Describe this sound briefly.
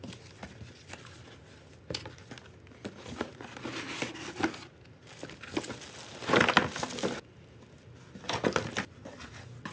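Unboxing a stick vacuum cleaner: packaging rustling and crinkling in irregular bursts, with some tearing, and a few sharp knocks as parts are handled and set down.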